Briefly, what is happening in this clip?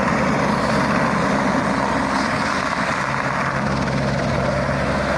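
Police helicopter hovering low: a steady rotor and engine drone with a constant low hum.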